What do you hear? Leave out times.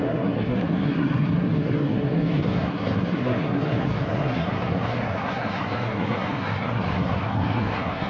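Boeing 767-300ER's twin Pratt & Whitney PW4000 turbofans spooling up to takeoff thrust.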